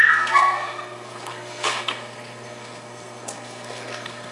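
Water splashing and sloshing in a shallow pool as a rubber ball is pushed into it, loudest at the start, with another short splash about two seconds in.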